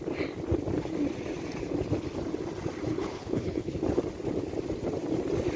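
Wind buffeting the microphone on the shore: a steady low rumble.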